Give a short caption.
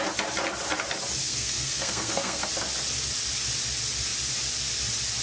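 Bacon lardons frying in butter in a pan, sizzling steadily.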